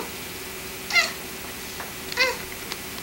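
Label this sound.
baby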